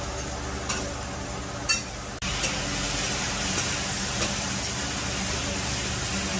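Meat frying on a hot flat-top iron griddle, with a couple of sharp metal spatula clicks on the plate. About two seconds in, liquid hits the hot iron and the sizzling suddenly jumps to a loud, steady hiss as it boils off in a cloud of steam around the meat.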